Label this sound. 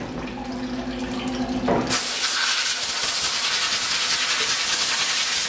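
air blow gun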